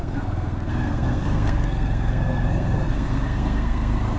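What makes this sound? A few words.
motorcycle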